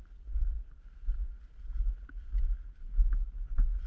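Footsteps of a person walking through dry field grass, a low thump about every two-thirds of a second, with wind rumbling on the body-worn camera's microphone.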